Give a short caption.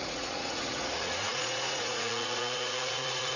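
Husqvarna 365 two-stroke chainsaw ripping lengthwise through an oak log on a Logosol Timberjig mill.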